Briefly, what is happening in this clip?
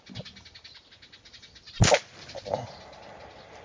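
Small birds chirping in the trees.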